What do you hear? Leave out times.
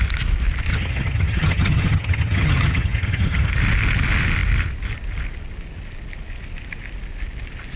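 Strong gusting wind buffeting the microphone, surging and easing in a few big gusts with a hiss riding on them.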